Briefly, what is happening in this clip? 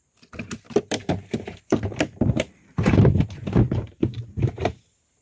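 Irregular knocks and thumps against a plastic ice chest as a freshly caught mojarra goes into it.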